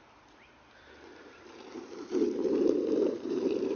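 Small plastic skateboard's wheels rolling over asphalt: a rough rumble that builds from about a second in and is loudest over the last two seconds.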